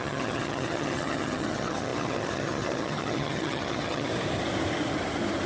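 Waterfall rushing: a steady wash of falling water, with no distinct events.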